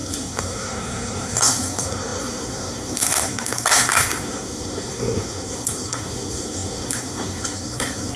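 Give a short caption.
Cooked crab shells being cracked and pulled apart by hand: a scattered run of sharp cracks and snaps.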